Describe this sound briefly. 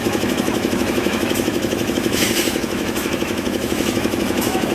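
An engine running steadily at a construction site, with a fast, even throbbing beat.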